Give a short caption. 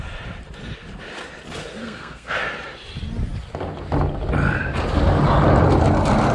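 Boots crunching through deep snow.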